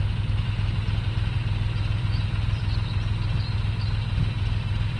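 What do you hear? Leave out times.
John Deere tractor's diesel engine running steadily under load while pulling a potato planter.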